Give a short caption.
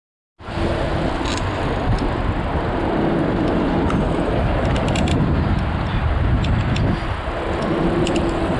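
Bicycle riding along a paved trail: steady wind rush and tyre rumble on the riding camera's microphone, with scattered light clicks.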